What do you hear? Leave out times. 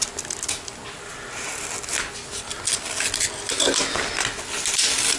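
Foam padding in a helmet cheek pad being cut and torn away: scattered sharp clicks and short tearing crackles.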